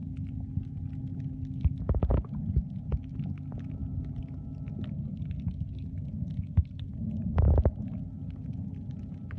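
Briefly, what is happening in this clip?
Muffled underwater sound from a camera held below the surface while snorkelling: a continuous low rumble with a steady low drone, broken by sharp knocks and crackles.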